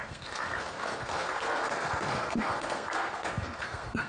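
Audience applauding. It starts suddenly and thins out near the end.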